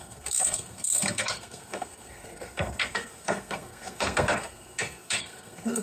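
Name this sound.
ratchet wrench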